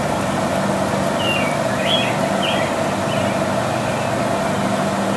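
Steady hum of a distant motor, with a few short, high bird chirps about one to three seconds in.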